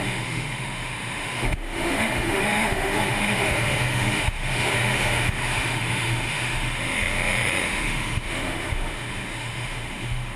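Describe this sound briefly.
Honda CRF150R's four-stroke single-cylinder engine revving up and falling off again and again as the rider accelerates, shifts and backs off, heard close from the rider's helmet camera.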